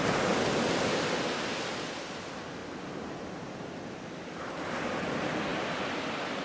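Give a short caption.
Ocean surf breaking on a beach.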